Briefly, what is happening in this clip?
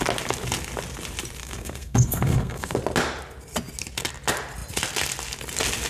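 Picsil gym chalk blocks crushed and crumbled by hand into a pile of chalk powder: dry, crisp crunching and crackling.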